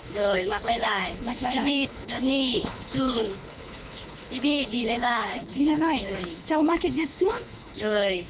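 Insects droning steadily at one high pitch, with a woman talking over it.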